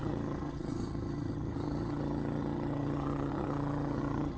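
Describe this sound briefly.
Hawk 250 DLX dual-sport motorcycle's single-cylinder engine pulling along a trail under changing throttle, its pitch rising and falling in about five surges.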